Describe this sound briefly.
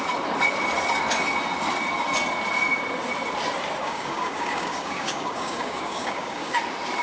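Alstom Citadis X05 light rail tram rolling past on curved track, its wheels squealing in steady high tones.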